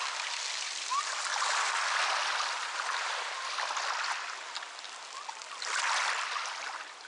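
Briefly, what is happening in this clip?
Ocean waves breaking and washing up a beach.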